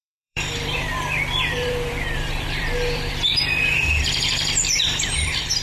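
Several birds calling and singing over each other, starting about half a second in. There are short downward-sweeping calls at first, then faster trills and chirps from about three and a half seconds in.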